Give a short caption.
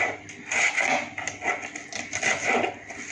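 Kitchen knife slicing a red onion on a plastic cutting pad: a run of irregular cuts.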